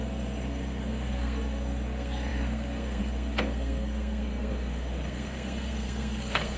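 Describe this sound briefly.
Excavator diesel engine running steadily under load, with about five sharp knocks spread through, from the bucket and arm working.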